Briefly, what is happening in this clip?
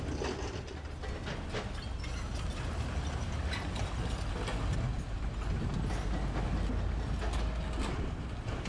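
Komatsu GD555 motor grader's diesel engine running steadily under load while its blade pushes crushed rock, with frequent clattering of stones.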